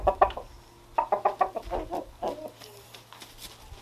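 A rooster clucking excitedly in two quick runs of short notes, the second starting about a second in.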